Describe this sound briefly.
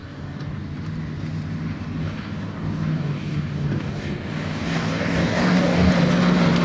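Ford pickup truck's engine running hard at high revs while it power-slides on loose dirt, getting steadily louder as the truck comes closer.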